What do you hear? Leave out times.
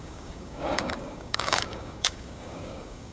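Sharp metallic clicks from a Glock 19 fitted with an Advantage Arms .22 LR conversion kit. The trigger is pulled and the slide worked while a rimfire round fails to fire: repeated misfires, the primer struck without going off.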